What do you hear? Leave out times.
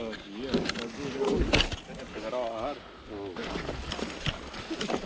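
Several people talking and calling out, not close to the microphone, with a few sharp knocks of mountain bikes being handled.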